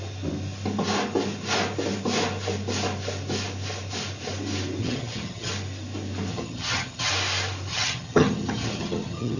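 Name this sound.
scraping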